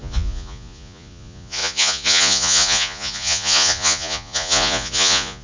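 A foil Yu-Gi-Oh! Legendary Duelists: Synchro Storm booster pack being torn open by hand, the wrapper crinkling and tearing in a dense run of crackles that starts about two seconds in and lasts about four seconds.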